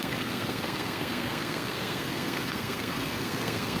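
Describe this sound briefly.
Steady rain falling on a river's surface, an even, unbroken hiss.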